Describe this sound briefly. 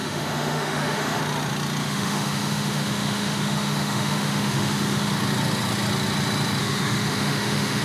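Engine of a lifted Bolens garden tractor running steadily under load as it drives through a pond on paddle tires, with water churning and splashing at the wheels.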